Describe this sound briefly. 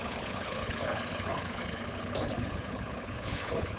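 Diesel engine of a Mack garbage truck with a McNeilus front-loader body running as the truck creeps forward.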